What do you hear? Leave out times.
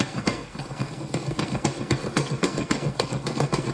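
A covered pot of kettle corn being shaken on the stove burner: a fast, steady metal rattle of the pot and lid, with the kernels rattling inside.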